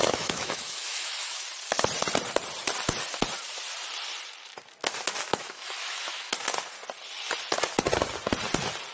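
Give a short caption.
Fireworks display in full barrage: aerial shells and mines bursting in rapid succession, a dense stream of bangs and crackle.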